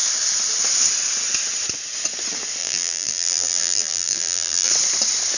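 Ground spice paste and its water sizzling hard in hot oil in a cooking pan, a steady hiss, with a few sharp clicks of the stirring utensil against the pan.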